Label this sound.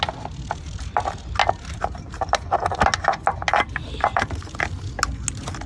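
hand tools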